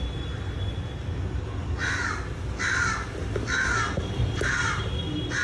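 A crow cawing five times, about once a second, with a steady low hum underneath and two sharp clicks near the end.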